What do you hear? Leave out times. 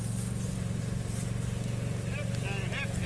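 Kubota utility vehicle's engine running steadily with a low, even hum.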